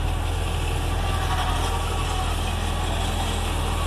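Tractor diesel engine running steadily at a low, even rumble.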